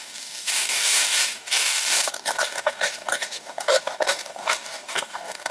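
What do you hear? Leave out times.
Running, trickling water.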